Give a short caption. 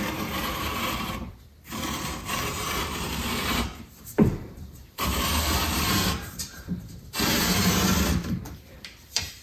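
Utility knife slicing through thin carpet along a metal straightedge.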